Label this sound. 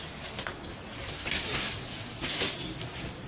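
footsteps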